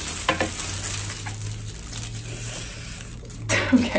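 Soft handling of a plastic-wrapped LED grow-light bar laid across a glass shelf, with one sharp tap about half a second in. A short voiced murmur near the end.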